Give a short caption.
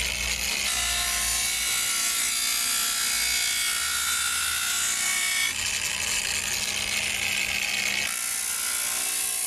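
Variable-speed angle grinder with an 800-grit diamond polishing pad running and grinding along the cut edge of a tile to bevel it, a steady motor whine over the rasp of the pad on the tile. The sound shifts a few times as the pad moves along the edge.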